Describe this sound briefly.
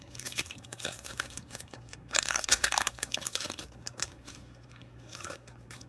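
Foil wrapper of a Donruss Optic football card pack being torn open and crinkled in repeated bursts of rustling.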